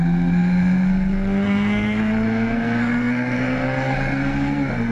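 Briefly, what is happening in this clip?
Motorcycle engine running under way with wind and road noise. Its pitch climbs as the bike accelerates, holds.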